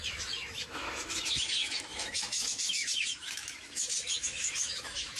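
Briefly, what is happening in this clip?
A flock of caged budgerigars chattering in a continuous fast stream of short high chirps.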